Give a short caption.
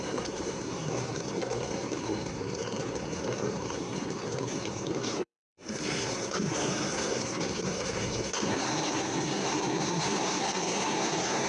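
Stew simmering in a stainless steel pot while a metal ladle stirs it.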